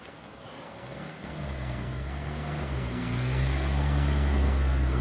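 Small open-top sports car's engine driving past close by: it gets steadily louder as the car approaches and is loudest about four and a half seconds in, just as it passes.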